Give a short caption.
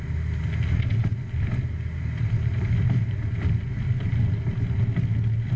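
Just Aircraft Highlander's engine and propeller heard from inside the cockpit on landing.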